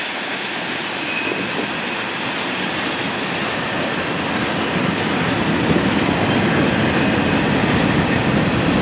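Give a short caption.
Freight train cars, mostly covered hoppers, rolling past with a steady rumble and clatter of steel wheels on rail.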